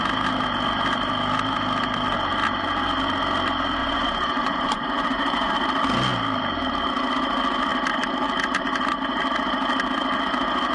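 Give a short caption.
ATV engine running at low trail speed, its note shifting with the throttle.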